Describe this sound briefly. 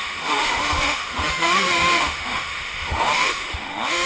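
Small two-stroke KTM dirt bike racing over a rough trail, its engine pitch rising and falling again and again as the throttle is worked, with wind noise on the helmet microphone.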